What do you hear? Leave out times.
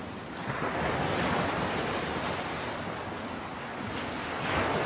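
Ocean surf washing onto a beach.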